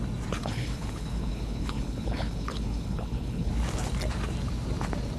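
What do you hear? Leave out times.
People drinking from small glasses and eating at a table: faint mouth sounds of sipping and chewing and a few small clicks, over a steady low hum.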